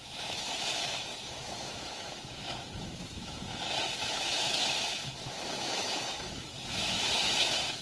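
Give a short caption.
Skis scraping and carving over packed snow on a downhill run.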